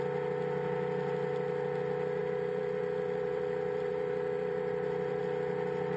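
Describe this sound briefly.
Powered parachute's engine and propeller running steadily in flight.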